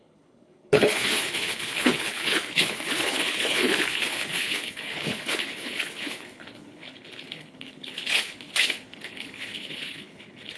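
Crinkling and rustling of plastic wrapping and packing material as items are handled and lifted out of a cardboard box, with scattered sharper clicks and taps. It starts suddenly about a second in and grows quieter in the last few seconds.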